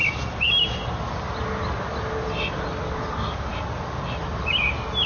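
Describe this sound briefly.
A songbird singing three runs of quick whistled phrases.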